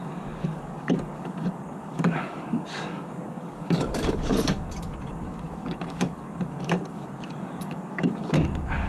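A series of separate sharp clicks and knocks from handling the RV's entry door and its latch hardware, the loudest two close together near the end.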